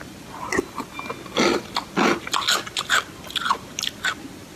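A person chewing a mouthful of food close to the microphone: irregular wet mouth sounds and small clicks.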